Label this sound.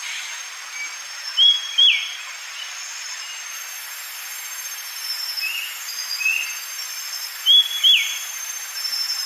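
starling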